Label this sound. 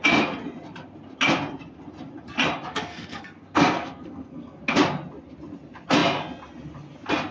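spring bending machine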